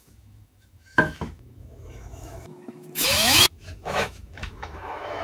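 Wooden boards and a wooden tray being handled: a few sharp knocks and light rubbing of wood on wood, with a short, louder scraping burst about halfway through that carries a rising whine.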